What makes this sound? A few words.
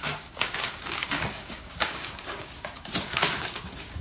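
newspaper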